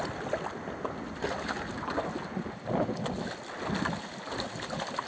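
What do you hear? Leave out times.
Shallow seawater sloshing and splashing around a wading angler's legs and hands as he releases a fish, in irregular surges, with wind buffeting the microphone.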